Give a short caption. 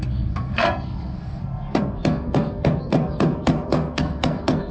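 Hand tools working on a tractor's diesel injection pump fittings.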